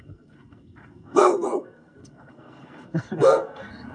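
A dog barking: two loud barks about two seconds apart.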